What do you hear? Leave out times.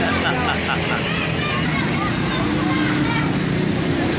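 Several motorcycle engines and a quad bike running as they ride slowly past, with a crowd talking and calling out throughout.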